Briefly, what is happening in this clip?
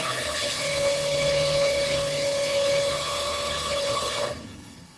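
Power drill motor running in two long, steady high whines.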